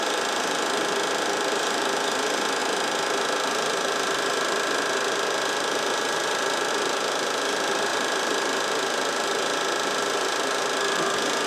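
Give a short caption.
Film projector running steadily, a continuous mechanical whirr and rapid clatter from its motor and film-advance mechanism, picked up while the old home movie was transferred.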